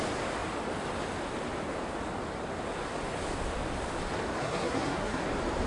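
Breaking surf and gale-force wind, with wind buffeting the microphone in gusts that grow stronger about two-thirds of the way through.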